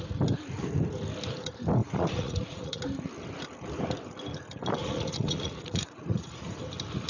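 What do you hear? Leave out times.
Mountain bike ridden hard over a tarmac pump track: tyres rolling on the asphalt in a fluctuating rumble, with frequent clicks and rattles from the bike as it pumps over the rollers and berms.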